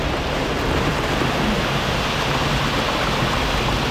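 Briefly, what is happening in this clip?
Concrete mixer truck discharging leftover concrete down its chute: a steady rushing wash of wet concrete sliding out over the running truck.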